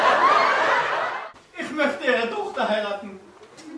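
Theatre audience laughing, a dense burst of many voices that dies away about one and a half seconds in. A single voice follows.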